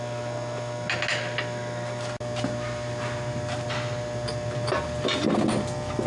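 Steady electrical hum under scattered sharp metallic clicks and knocks, a few at first and a louder cluster near the end, as the manual transmission is worked rearward off the engine on a transmission jack.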